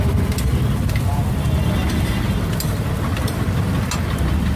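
Metal spatula clicking a few times against a flat griddle of cooking parottas, over a low steady rumble.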